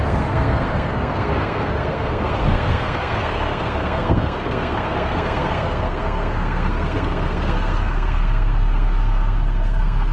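Steady hiss of compressed air escaping from a big leak in an International heavy truck's air brake system, over the low rumble of an idling truck engine. A single knock about four seconds in.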